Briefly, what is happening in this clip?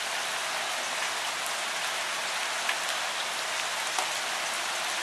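Steady rain falling, an even hiss with a few separate drop ticks standing out now and then.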